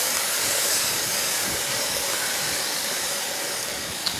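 Milk and cornstarch mixture poured into a hot stainless steel pan of broccoli and ham, sizzling with a steady hiss that slowly dies down.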